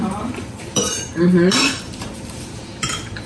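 A metal fork clinking against a dinner plate during a meal, three sharp clicks about a second apart, the loudest about one and a half seconds in. Two short low hummed voice sounds come between them.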